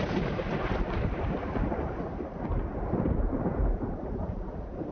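Thunderstorm: a long, continuous rumble of thunder over the hiss of rain, the high hiss thinning about halfway through.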